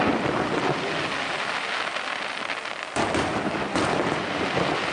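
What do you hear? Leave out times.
Aerial firework shells bursting.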